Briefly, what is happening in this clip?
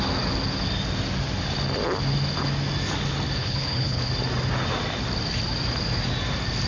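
Insects droning in a steady, high, even tone over a low steady hum.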